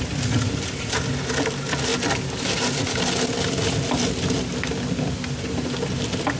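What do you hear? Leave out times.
Pet rat gnawing into a quail egg, the shell cracking and crunching in irregular small clicks and crackles, with hay bedding rustling.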